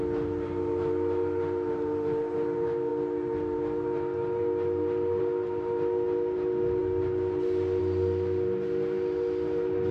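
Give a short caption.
Steam locomotive's chime whistle held in one long, steady chord over the low rumble of the train.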